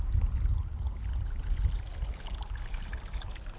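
Water trickling and splashing close to a kayak, over a low wind rumble on the microphone.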